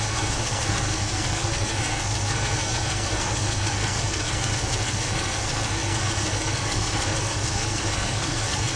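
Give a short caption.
Chevrolet 350 small-block V8 idling steadily, with the air cleaner off the carburetor.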